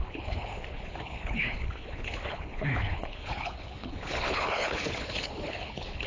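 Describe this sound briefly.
Wet mud and shallow water sloshing and splashing in irregular surges as a man wades and gropes through a mud-filled pond by hand.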